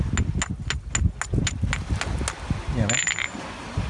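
A hard fragment knocking against oyster shells stuck to a beach rock: about ten sharp, clinking taps in two seconds, then a short scrape a little after three seconds.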